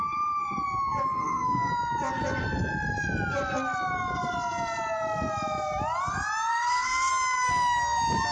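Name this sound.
siren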